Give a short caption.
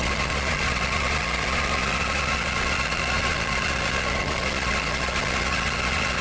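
Steady, unchanging hum with a constant high whine, picked up by the onboard camera of a radio-controlled car as it drives.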